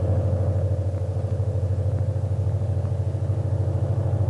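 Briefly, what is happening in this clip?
Great Northern diesel locomotive running past with a steady low engine rumble and a fast, even throb.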